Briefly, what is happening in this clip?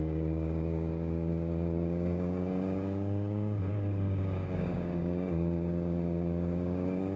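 Kawasaki Z900's 948 cc inline-four through a LeoVince LV10 Carbon slip-on exhaust, ridden hard through the gears.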